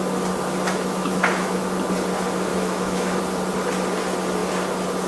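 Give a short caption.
Laptop keyboard typing: sparse, irregular light key clicks over a steady low hum.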